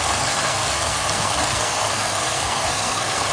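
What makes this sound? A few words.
frying pan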